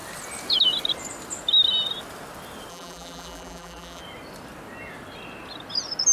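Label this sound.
birds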